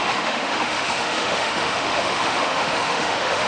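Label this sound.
passenger train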